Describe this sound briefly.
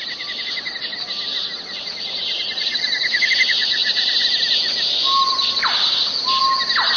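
Forest night-chorus ambience: insects trilling in a steady, fast-pulsing chorus.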